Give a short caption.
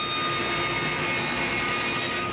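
Table saw with an 18-tooth blade running steadily as it cuts a rabbet along a wooden frame piece.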